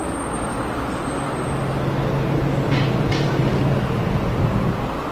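City traffic noise: a steady rush of passing cars, with a heavier vehicle's low engine drone swelling through the middle and two brief high sounds close together about halfway through.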